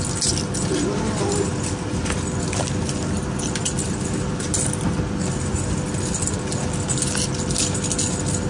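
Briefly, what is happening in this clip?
Light rustling, patter and clicks of kittens scampering and pouncing on dry dirt and leaves, over a faint steady hum.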